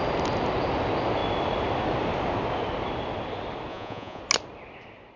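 Bush ambience: a steady hiss with a few faint, high bird calls, fading out to silence over the last couple of seconds, with a sharp click just before it goes quiet.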